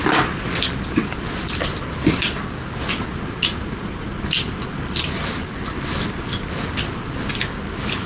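Irregular small clicks and taps of plastic construction-kit parts being handled, with the loudest click about half a second in and lighter ones scattered after it.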